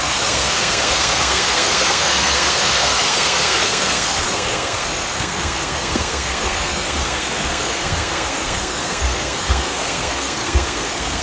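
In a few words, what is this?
waterfall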